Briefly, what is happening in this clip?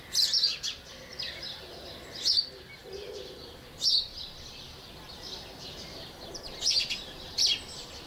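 Small birds chirping: many short, sharp high calls throughout.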